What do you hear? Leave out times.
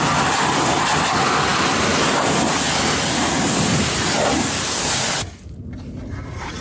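Pressure-washer jet spraying water against a car's alloy wheel and tyre, rinsing off the cleaning foam. The spray hiss rises and falls as the jet moves.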